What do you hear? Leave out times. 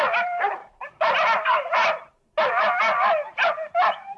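A dog barking and yipping in rapid runs of short barks, with brief pauses between the runs.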